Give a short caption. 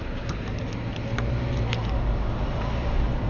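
Mercedes-Benz Citaro C2 city bus's diesel engine running while the bus stands at the stop, its low rumble growing steadily louder, with a few light clicks over it.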